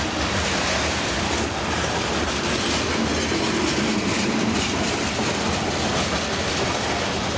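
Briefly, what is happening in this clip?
Covered hopper cars of a long freight train rolling past close by: steel wheels running steadily on the rails in a continuous rumble.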